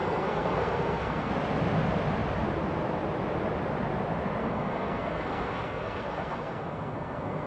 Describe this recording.
In honor of the 50th anniversary of Six Flags St. Louis, I made multiple recordings in the woods of sounds from the amusement park as I descended the hill to the park from the Rockwoods Towersite off Allenton Road. This was the closest recording of the Screamin' Eagle wooden roller coaster.